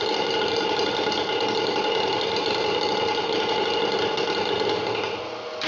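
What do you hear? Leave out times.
Prototype rotary engine and its coupled motor-generator running on a test bench: a fast mechanical rattle with a steady whine.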